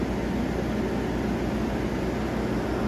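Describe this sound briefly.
Bobcat T40.180SLP telehandler's diesel engine running steadily, with a steady low hum.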